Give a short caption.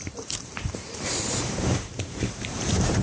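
Cavalier King Charles spaniel puppy shifting about on a fleece dog bed and blanket.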